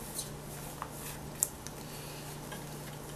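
A few faint, short clicks and rustles of trading cards being handled and set down on a table, the sharpest tick nearly one and a half seconds in, over a steady low electrical hum.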